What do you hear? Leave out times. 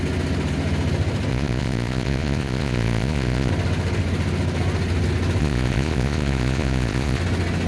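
Engine of a small wooden motorboat running steadily under way, heard loud from on board as an even, unchanging drone.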